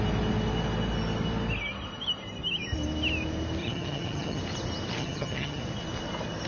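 Outdoor background noise: a low steady rumble with short bird chirps over it. The rumble drops out for about a second, one and a half seconds in, then returns.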